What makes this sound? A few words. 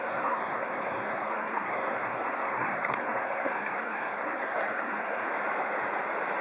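stream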